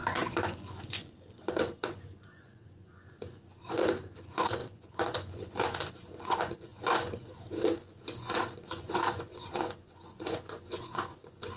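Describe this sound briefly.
Close-miked crunching of a small terracotta clay pot being bitten and chewed.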